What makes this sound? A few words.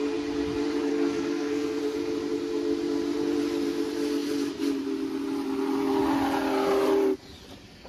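steam whistle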